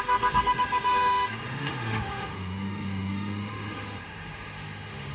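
A vehicle horn sounds in a rapid stutter of short beeps and cuts off suddenly about one and a half seconds in. After that an off-road SUV's engine runs under load as it climbs out of the river onto sand.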